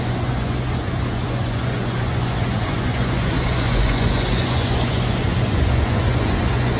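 Light rain on a city street, with cars driving through on wet pavement and their tyres hissing, over a steady low engine hum.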